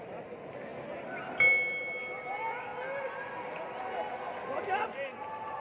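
One strike of the fight bell about one and a half seconds in, ringing on and fading over the next second or two: the signal that the round has begun. Crowd voices and shouts go on around it.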